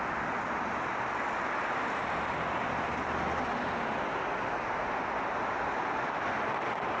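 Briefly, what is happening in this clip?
Steady road traffic: a continuous wash of car tyres and engines, swelling and easing as vehicles pass.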